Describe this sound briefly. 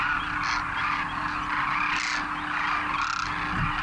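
Large flock of demoiselle cranes calling together in flight and as they land: a dense, continuous chorus of honking, croaking calls.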